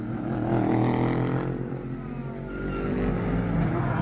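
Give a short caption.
Several GT race cars passing one after another through a corner, their engines revving up and down through gear changes as they brake in and accelerate out.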